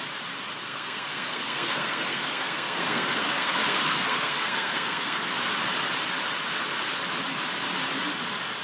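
Hurricane wind gusting through trees, a loud steady rushing that swells about two seconds in and holds.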